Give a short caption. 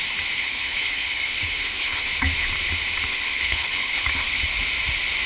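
Waterfall rushing steadily over rock, an even hiss of falling water.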